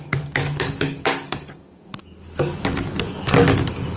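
Wooden spatula knocking and tapping against a steel plate while pressing and spreading a thick peanut barfi mixture: a quick run of sharp taps, a short pause about two seconds in, then a few more taps.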